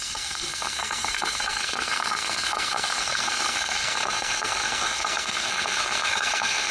Sound effects > Objects / House appliances
the sound of boiling water in an electric kettle. Recorded on the zoom H1n recorder